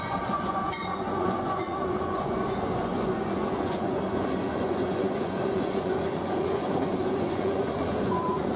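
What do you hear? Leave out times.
CSX mixed-freight (manifest) train passing at speed.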